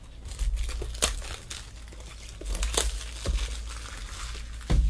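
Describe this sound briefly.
Clear plastic shrink wrap being torn and crinkled off a small cardboard box by hand, a dense irregular crackling.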